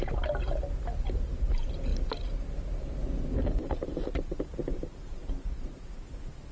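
Muffled underwater sound heard through a submerged camera: a low, steady rumble of water with scattered clicks and knocks.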